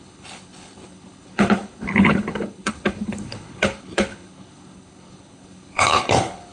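Beet chunks dropped into a plastic food processor bowl: a string of knocks and thuds, with the two loudest clattering knocks near the end, over a faint steady hum.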